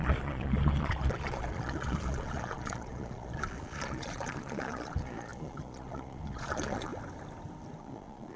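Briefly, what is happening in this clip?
Lake water lapping and sloshing around a GoPro held at the surface, with small splashes and wind on the microphone.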